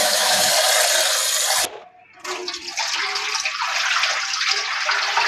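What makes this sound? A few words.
tap water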